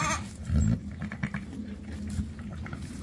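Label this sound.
lamb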